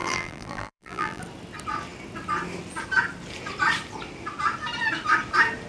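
Farmyard poultry calling in short, repeated calls after a brief dropout in the sound about half a second in.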